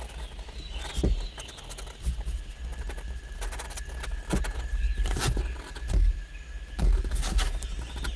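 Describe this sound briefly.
Pen drawing quick strokes on paper, with irregular knocks and taps of the pen and hand against the paper and desk.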